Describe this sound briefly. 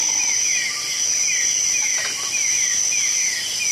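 Night insects chirping in the forest.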